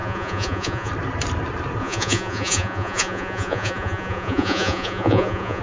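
Basting utensil dabbing and scraping over roasted chicken drumsticks in a foil-lined roasting tray: small clicks and crinkles of foil, with one sharper knock near the end, over a steady low hum.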